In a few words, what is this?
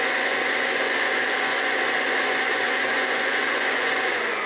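vacuum cleaner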